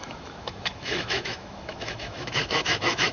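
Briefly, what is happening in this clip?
Folding saw cutting a notch into a green wooden pole.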